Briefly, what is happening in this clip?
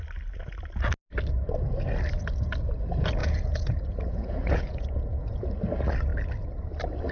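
Underwater sound picked up by a camera beneath the surface: a steady low rush of moving water with gurgling bubbles and scattered short clicks.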